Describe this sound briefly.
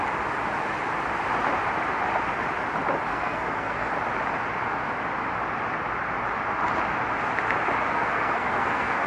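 Steady roar of road traffic, many cars passing continuously with no single vehicle standing out.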